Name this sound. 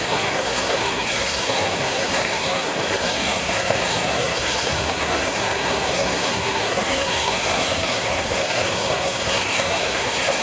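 freight train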